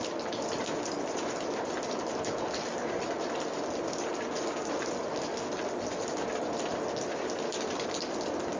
Fitness Center, Ithaca, NY, USA - Ice melt (dpa stereo mix)
Ice droplets from the roof of the Fitness Center. Two sets of footsteps pass, one starting from the left and one starting from the right.
Recorded with two DPA 4060 lavaliers (spaced roughly 6m apart)